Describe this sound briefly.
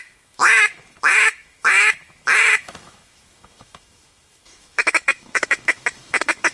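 Loud mallard-style duck quacking.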